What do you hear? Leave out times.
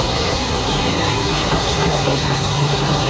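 Forest ambience.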